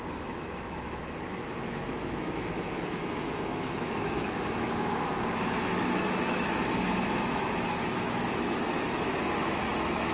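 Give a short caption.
Diesel engine of a Nova Bus LFS city bus starting up: a hiss of air and a few clicks.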